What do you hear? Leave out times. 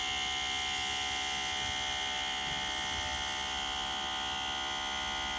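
Steady electrical hum from a La Pavoni Professional lever espresso machine with a PID temperature controller, made of several steady tones.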